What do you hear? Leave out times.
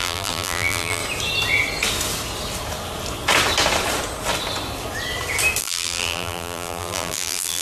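Wooden poles and branches knocking and rustling while they are set against a tipi frame, with footsteps on dry leaf litter and twigs snapping.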